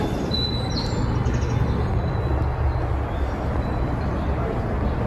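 Steady low hum and rumble of a busy railway station's ambience, with a brief high chirp about half a second in.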